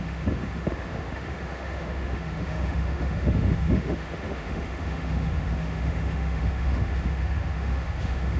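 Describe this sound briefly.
Skid steer loader's engine running, its level swelling and dipping as the machine is driven and the loader arms work the bucket.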